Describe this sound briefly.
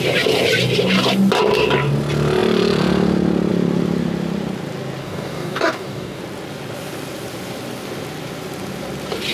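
Metal spatula scraping and clanging against a blackened wok as noodles are stir-fried, with frying sizzle.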